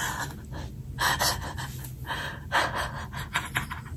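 A woman's faint, breathy, voiceless laughter: a few gasping breaths through a wide-open mouth, about a second apart.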